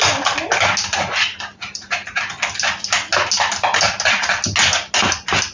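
Wire whisk beating a runny egg, blood sausage and milk mixture in a plastic bowl: quick, irregular clicking and scraping strokes against the bowl, a few per second.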